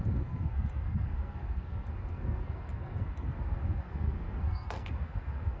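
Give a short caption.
Socket ratchet wrench clicking as bolts are worked loose, in three runs of quick, evenly spaced clicks.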